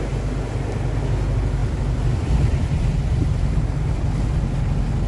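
Boat's Cummins diesel engine running steadily, a constant low rumble, with wind on the microphone.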